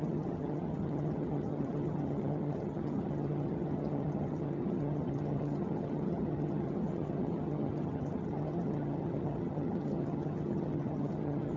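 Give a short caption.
Steady, even low rushing noise with no tune, beat or pattern: a masking noise bed of the kind laid over a subliminal track.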